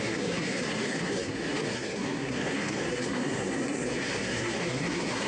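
Kobelco SK200-8 excavator travelling on its steel crawler tracks: the diesel engine running under load while the track links clank and squeak steadily.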